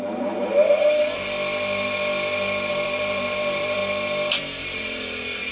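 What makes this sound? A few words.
bench grinder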